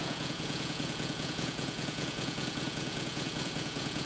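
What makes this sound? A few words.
motorcycle engine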